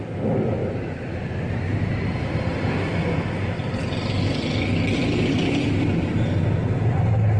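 City traffic rumble, with one vehicle's engine hum growing louder near the end.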